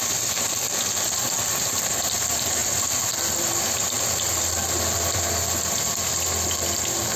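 Onions, green peppers and tomato paste sizzling quietly in a frying pan under freshly added canned tomatoes, with a wooden spoon stirring through the sauce.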